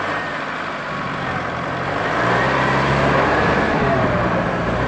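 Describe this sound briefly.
Tractor diesel engines idling steadily.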